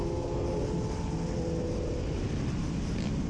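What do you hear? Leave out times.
Motorcycle engines running at highway speed, heard through heavy wind noise on a helmet-camera microphone. Engine pitch rises and falls as the bikes rev.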